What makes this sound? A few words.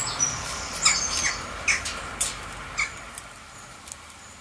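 birds, plastic bricks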